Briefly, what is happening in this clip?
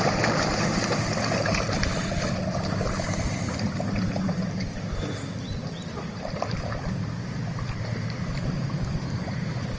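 Volvo Bv202 tracked amphibious vehicle driving through flood water, its engine running and water sloshing around the tracks.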